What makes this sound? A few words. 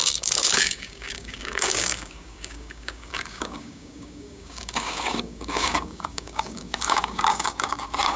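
plastic handling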